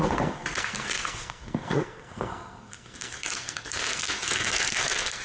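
Packaging wrap crinkling and rustling as a small part is unwrapped by hand. It comes in two spells of irregular crackles with a short lull between them.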